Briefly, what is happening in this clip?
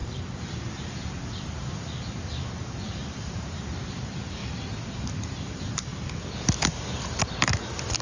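Outdoor ambience.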